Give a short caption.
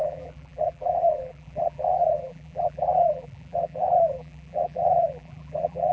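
Spotted dove cooing.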